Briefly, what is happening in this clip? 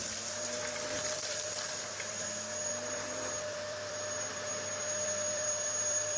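Dyson DC08 cylinder vacuum cleaner switched on and running with a steady high motor whine and rush of air, its turbo brush head sucking up dirt and fluff from carpet.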